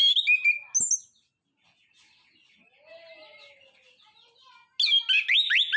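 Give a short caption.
Chestnut-capped thrush singing in loud bursts of rapid, high notes.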